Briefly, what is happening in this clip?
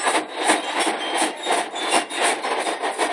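School marching band playing.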